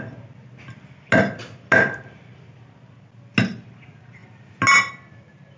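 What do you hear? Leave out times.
A large iron chopping knife striking down through dried woody sticks onto a wooden log, six sharp chops, the first four in quick pairs, each with a short metallic ring.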